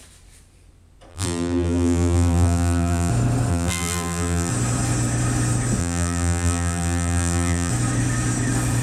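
DoALL vertical bandsaw switched on about a second in, then running steadily with a low hum, its blade running free with nothing being cut yet. About three and a half seconds in there is a brief contact sound as a stick is held to the moving blade.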